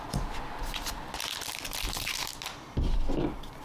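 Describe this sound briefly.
Foil trading-card booster pack crinkling as it is handled and cut open with scissors, in a string of short crackling rustles.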